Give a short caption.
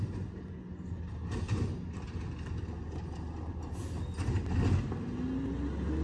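McNeilus ZR automated side-loader garbage truck with its diesel engine running.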